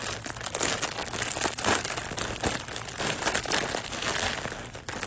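Plastic packaging crinkling and crackling in irregular bursts as it is pulled at by hand to get it open.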